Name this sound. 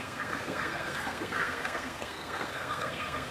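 birds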